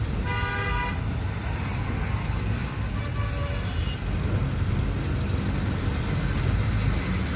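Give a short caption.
Steady low rumble of a moving vehicle's engine and road noise heard from inside.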